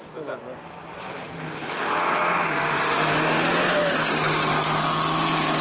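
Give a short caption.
Volvo rally cars, a 940-series saloon and a 240 coupé among them, passing one after another on a gravel stage: three loud passes of engines held at high revs, the pitch dipping and climbing again at gear changes, over a hiss of tyres and thrown gravel.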